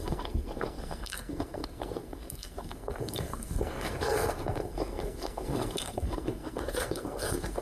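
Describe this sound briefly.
Close-miked chewing of a mouthful of McDonald's Big Mac: wet mouth sounds with small crunches and irregular clicks and smacks.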